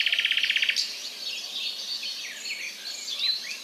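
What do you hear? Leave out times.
Small birds chirping and twittering busily in short high calls.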